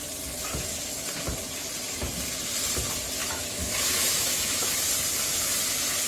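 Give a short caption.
Sliced onions sizzling in hot oil in a pressure cooker pot, with the short knocks and scrapes of a wooden spatula stirring them against the metal.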